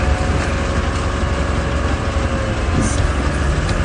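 Argo Conquest 8x8 amphibious ATV's engine running steadily as it drives along, with a steady whine over the low engine sound.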